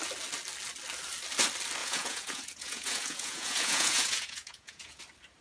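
Plastic packaging crinkling and rustling as a dress is unwrapped and pulled out of its bag, loudest about four seconds in, then dying away near the end.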